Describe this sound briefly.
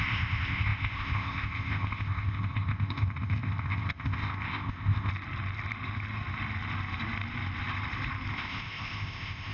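Honda Civic Type R N3 rally car at full pace on a gravel stage, its engine running hard and rising and falling in pitch with the throttle and gear changes, over a steady rush of tyre and gravel noise.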